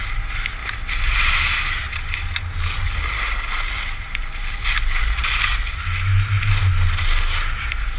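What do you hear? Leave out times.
Skis scraping and carving over packed snow.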